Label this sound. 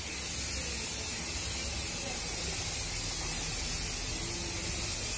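spray can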